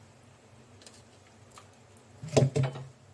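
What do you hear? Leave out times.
Chopped banana flower being scooped by hand from a steel bowl of water into an aluminium pressure cooker: scattered small clicks and soft wet knocks.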